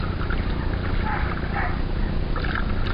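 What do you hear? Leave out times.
Kayak being paddled: the paddle blades dipping and splashing and water rushing along the hull.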